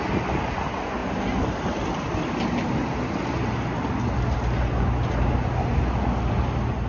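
Street traffic passing on a wide city avenue: a steady rush of cars with a low rumble that swells about halfway through, and wind buffeting the microphone. It fades out at the very end.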